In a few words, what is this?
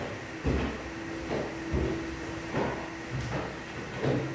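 knocking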